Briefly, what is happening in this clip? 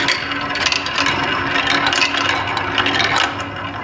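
Balls running down the tracks of a ball drop toy: a dense, continuous clatter of rapid clicks and rattles.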